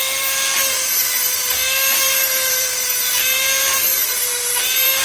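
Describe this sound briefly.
Dremel rotary tool with a diamond grinding stone sharpening a chainsaw chain: a steady high whine that dips slightly under load.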